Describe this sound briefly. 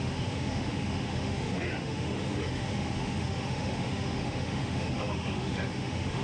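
Passenger ferry's engines running with a steady low drone and a constant higher whine above it, heard from the open deck.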